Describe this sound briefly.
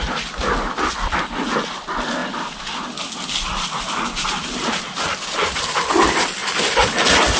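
Deutsch Drahthaar hunting dogs panting and moving about, with a continuous crackling rustle of dry grass and brush.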